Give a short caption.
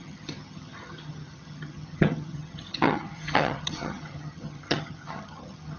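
Screwdriver unscrewing small screws from an opened hair clipper's metal housing: scattered light clicks and scrapes.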